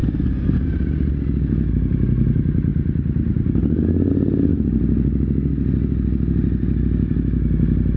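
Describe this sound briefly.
Triumph Scrambler 900's parallel-twin engine running at low speed and idling, with the sound echoing in an underground concrete car park.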